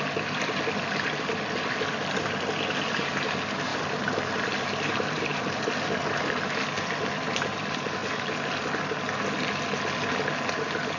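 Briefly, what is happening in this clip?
Calf's liver frying in hot oil in a pan: a loud, steady sizzle that holds without a break.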